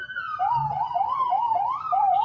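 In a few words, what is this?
siren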